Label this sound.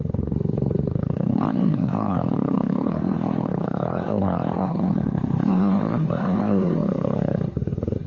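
motorcycle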